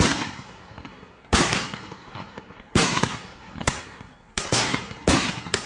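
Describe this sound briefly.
Aerial fireworks going off in rapid succession: two small pops.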